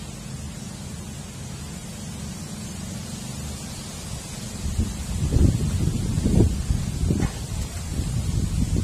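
Wind buffeting the microphone over a steady low rumble, with louder irregular gusts through the second half.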